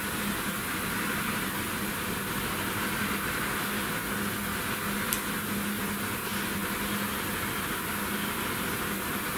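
Steady room background hum and hiss, with a faint low tone held throughout, and a faint tick about halfway through.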